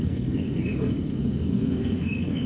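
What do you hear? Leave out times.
Forest ambience.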